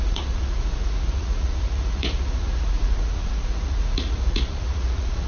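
Five light, sharp clicks at irregular moments, two close together shortly before the end, over a steady low hum and faint hiss.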